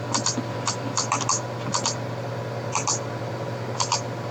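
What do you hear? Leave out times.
Sparse, quiet clicks from working a computer, about a dozen, many in quick pairs.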